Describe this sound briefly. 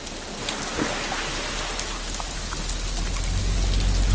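Underwater hydrophone recording near southern right whales.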